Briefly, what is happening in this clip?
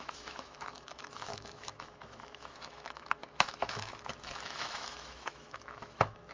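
Clear plastic shrink wrap being torn and peeled off a sealed trading-card box, crinkling steadily with sharp crackles and snaps.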